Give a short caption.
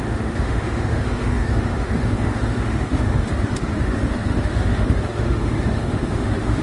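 Vintage tractor engine running steadily as it pulls a plough through the furrow, growing gradually louder as it draws closer.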